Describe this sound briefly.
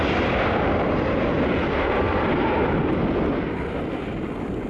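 Boeing 737's twin jet engines at takeoff thrust during the takeoff roll.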